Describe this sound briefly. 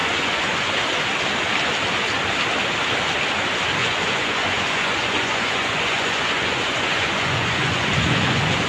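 Heavy rain falling steadily, water streaming off a tiled roof edge and splashing onto wet ground.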